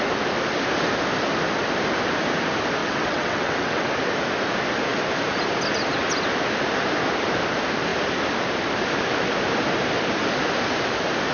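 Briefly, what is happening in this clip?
Small waves breaking on a sandy beach, a steady hiss of surf.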